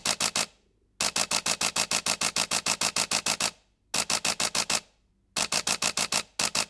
canon camera various clicks
various versions of taking photos on a modern canon camera, i think it was the DXMKII or sth?
canon, click, photography